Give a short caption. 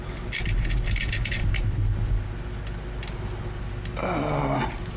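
Rapid metallic scraping and clicking of a rake pick worked in and out of a pin-tumbler E-Z Set brass lock cylinder under tension, in two bursts.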